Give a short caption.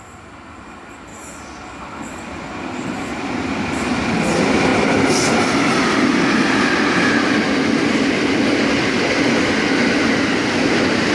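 Container freight train running through at speed: a continuous rumble and clatter of wagon wheels on the rails.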